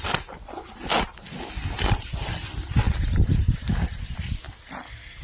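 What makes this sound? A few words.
cow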